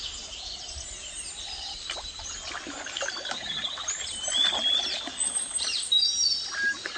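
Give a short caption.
Several birds chirping and singing, with many short whistles and trills overlapping.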